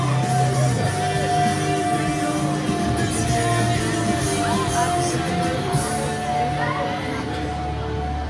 Voorhout, Den Haag, Nederland - Koninginnekermis
Koninginnekermis, Den Haag. The 'Queens fair', an annual fair that takes place around Queens day (April 30th)
Zuid-Holland, Nederland, European Union, April 2011